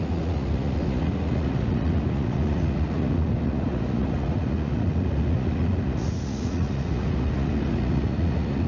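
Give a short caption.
Electric trains running past close by.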